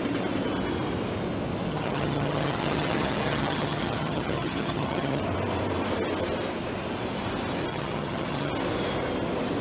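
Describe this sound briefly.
Autorack freight cars rolling past close by.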